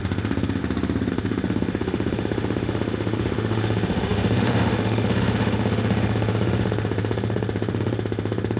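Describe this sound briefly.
A 2016 Polaris Outlaw 110 quad's small fuel-injected 110cc engine idles steadily, heard close at its muffler.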